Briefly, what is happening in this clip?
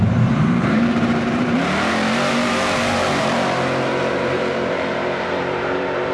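Chevrolet Silverado pickup launching hard off a drag strip start line.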